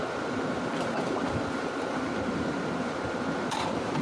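Room tone in a small workroom: a steady fan-like hum with a faint high whine, light handling sounds, and one brief sharp noise near the end.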